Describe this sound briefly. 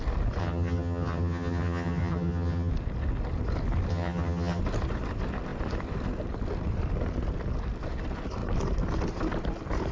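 Calibre Triple B mountain bike ridden along a dirt trail: wind buffets the camera microphone while the tyres rumble over the ground and the bike rattles with frequent clicks and knocks.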